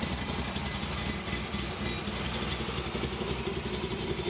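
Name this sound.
car exhaust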